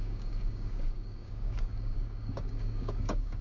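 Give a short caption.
Tow truck engine running with a steady low rumble, heard from inside the cab, with a thin steady high tone over it and scattered clicks and knocks.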